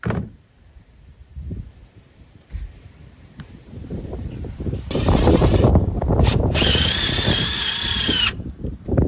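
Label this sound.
impact driver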